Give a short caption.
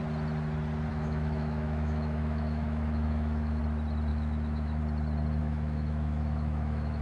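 Cessna 172 Skyhawk's piston engine and propeller droning steadily.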